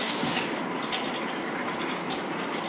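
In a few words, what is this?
cat toy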